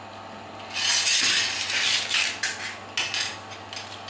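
A lamp stand's coiled power cord and plug being set down on a cardboard-covered board. It starts as a rustling scrape about a second in, then comes a few light clicks and clinks.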